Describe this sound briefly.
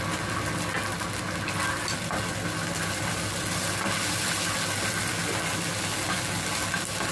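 Diced onion, garlic and fermented black beans sizzling in hot oil in a nonstick pan, with a wooden spoon stirring and tapping against the pan in many short clicks.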